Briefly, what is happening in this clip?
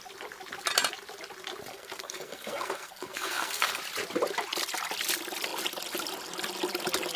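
Water running from a bamboo pipe and splashing into a hollow-log basin and metal pots, with hands working in the water.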